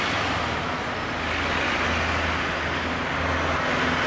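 Steady road traffic noise with a low engine hum underneath.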